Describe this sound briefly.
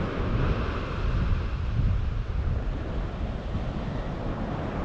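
Small surf breaking and washing up a sandy beach, the wash swelling and ebbing.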